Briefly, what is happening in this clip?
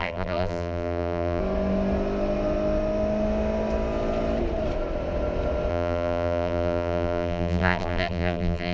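Suzuki Swift Sport rally car's engine heard from inside the cabin, driven hard: its pitch climbs steadily and drops at each upshift, again and again, with a few lifts off the throttle.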